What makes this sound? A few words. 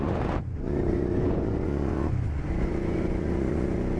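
motorcycle engine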